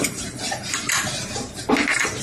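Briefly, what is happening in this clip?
A few light clinks and knocks of a metal spoon against glass and ceramic dishes.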